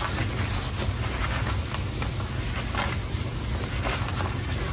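A hand wiping the jacket of fiberglass pipe insulation, making a soft rubbing and scuffing sound with a few faint strokes. A steady low hum runs underneath.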